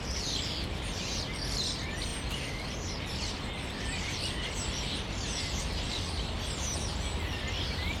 Památník Boženy Němcové, Slovanský ostrov, Praha, Czechia - Spring gathering of starlings
Evening suddently arrived flogs of starlings to Prague. Recorded with Zoom H2N.
sonicity.cz